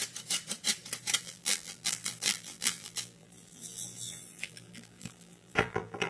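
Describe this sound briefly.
Twist-top salt and pepper grinders being turned by hand, giving runs of rapid grinding clicks in two spells.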